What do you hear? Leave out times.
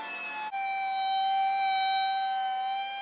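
DeWalt DW735 thicknesser planing a glued-up pallet-wood slab, a steady high-pitched machine whine made of many stacked tones.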